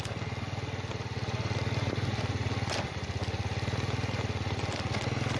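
Motorcycle engine running steadily as it rides up a rocky dirt road, getting louder about one and a half seconds in, with a few sharp clicks of stones.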